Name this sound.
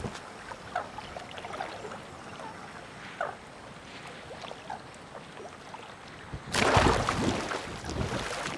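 animal calls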